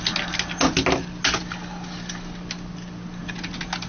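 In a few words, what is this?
keyboard typing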